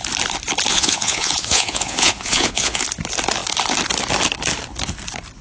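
Thin clear plastic bag crinkling and rustling in irregular crackles as fingers work it open around a doll head, easing off briefly near the end.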